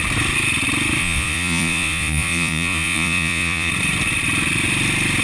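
Dirt bike's single-cylinder four-stroke engine (an SWM 300RS) running steadily at low revs close to the microphone, with some clatter from the bike over rough ground.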